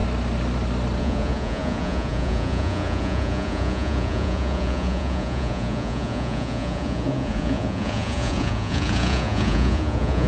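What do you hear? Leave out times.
Copperhead 18 mud motor running steadily, pushing a boat through flooded timber.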